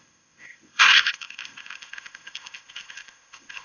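Computer keyboard typing: a quick run of faint key clicks. A brief rush of noise comes about a second in.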